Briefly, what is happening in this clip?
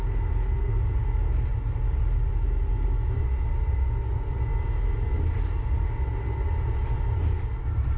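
A Uijeongbu light rail train, a rubber-tyred Siemens VAL 208, running between stations.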